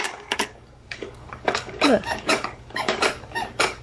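Plastic toys on a Skip Hop baby activity center's tray being handled and spun, giving a fast run of sharp clicks and rattles with a brief pause about a second in.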